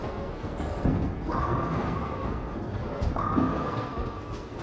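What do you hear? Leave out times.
Bowling alley noise: bowling balls rumbling down the lanes and pins being knocked down.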